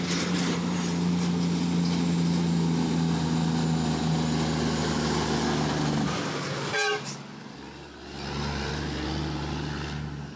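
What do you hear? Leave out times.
International Paystar dump truck's Caterpillar C12 diesel running under load.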